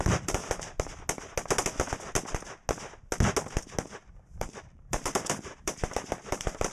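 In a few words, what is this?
rifle fire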